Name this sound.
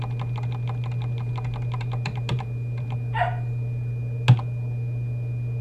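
keyboard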